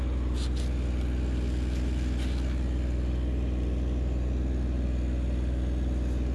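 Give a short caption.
Engine running steadily at one constant speed, a low hum that never changes, with a few faint clicks over it.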